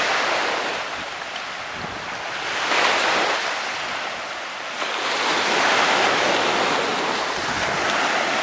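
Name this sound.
ocean waves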